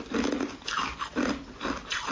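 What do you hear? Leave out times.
Clear ice cubes being crunched and chewed in the mouth.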